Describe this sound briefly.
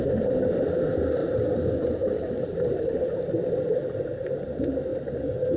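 Muffled underwater sound picked up through a camera's waterproof housing: a steady hum.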